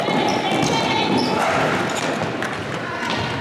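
Futsal game noise in a gymnasium: raised shouts from players and spectators, loudest about one and a half seconds in, with a few thuds of the ball being kicked and bouncing on the wooden floor.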